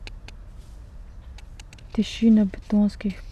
v hladu jutra visokega poletja
molčečnost, ki prerašča v tišino
tišina betonskih plošč
30. junij 2013
šelest osušenega listja na betonski podlagi